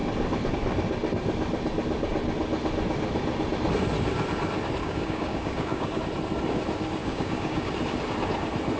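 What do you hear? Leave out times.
Diesel-hauled Indian Railways express coaches running at speed, heard from an open doorway: steady rumble and clatter of wheels on the track.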